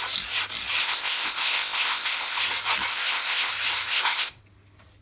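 Hand sanding block rubbed rapidly over the edge of a block of Bastion XPF foam, a steady scratchy hiss that smooths off a ridge. It stops abruptly about four and a half seconds in.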